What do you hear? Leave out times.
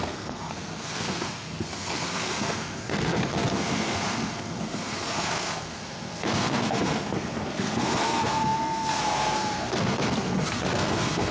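Aerial fireworks shells bursting.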